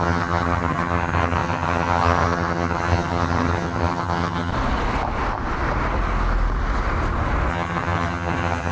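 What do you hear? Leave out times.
Steady city street traffic: cars running past on the road.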